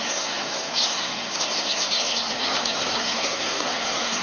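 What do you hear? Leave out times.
Small birds chirping and twittering over a faint, steady outdoor hiss.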